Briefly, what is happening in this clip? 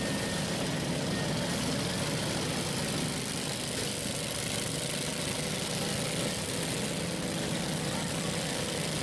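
Several riding lawn mower and garden tractor engines running at once, a steady, loud din of overlapping engine notes as the mowers push and ram one another.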